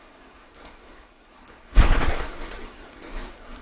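Computer mouse clicks. Near silence, then a sharp click about halfway through, followed by fainter, irregular clicking and rustle.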